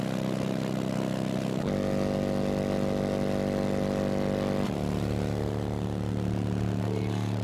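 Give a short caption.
Car audio subwoofers playing very loud sustained bass notes, heard from inside the car's cabin.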